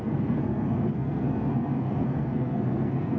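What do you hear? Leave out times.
Steady low drone of a jet airliner's cabin in flight, from the engines and the airflow past the fuselage, even and unbroken.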